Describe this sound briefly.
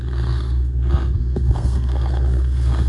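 Packed cornstarch being crunched and broken up, with many short, crisp crackles.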